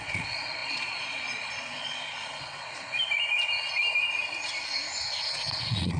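Outdoor ambience with a steady high-pitched insect drone, which grows louder for a second or two about halfway through.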